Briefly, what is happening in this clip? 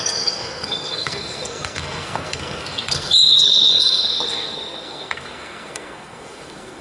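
A basketball bouncing on a hardwood gym floor during play, with repeated short dribble knocks, high sneaker squeaks from players cutting on the court, and players' voices calling out.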